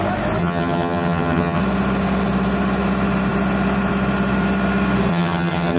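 Farmtrac 6055 tractor engine running steadily under load while pulling and driving a working super seeder, with a steady high whine over the engine note.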